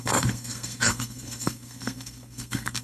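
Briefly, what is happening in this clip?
Golden doodle puppy tussling on its back with a plush toy: irregular scuffling and scratching of paws and fabric on carpet.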